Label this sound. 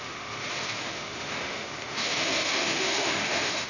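fire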